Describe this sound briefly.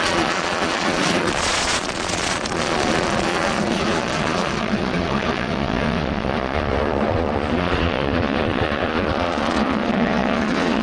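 Eurofighter Typhoon's twin EJ200 turbofans with afterburners lit, as the fighter climbs away and passes overhead.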